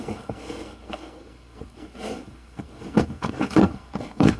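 Small cardboard boxes with plastic windows, holding diecast cars, being handled on a table: faint rustling and light clicks, then three sharp taps in the last two seconds as the boxes are knocked and set down.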